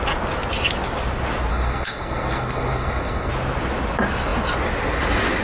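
Camp Cleaver folding pocket knife being handled: a sharp metallic click about one and a half seconds in as the blade snaps shut, then a duller knock about three and a half seconds in as the closed knife is set down on a wooden board. A steady low hiss runs under both.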